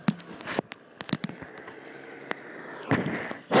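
Handling noise from a phone being moved around: a string of sharp, irregular clicks and knocks on the microphone.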